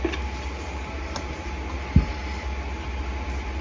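Steady low hum in the room, with a single soft, low thump about two seconds in and a faint click a little before it.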